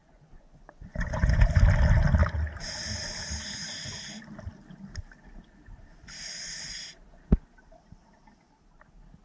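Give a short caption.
A scuba diver breathing through a regulator underwater.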